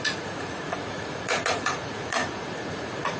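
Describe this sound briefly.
Kitchen utensils and dishes clinking.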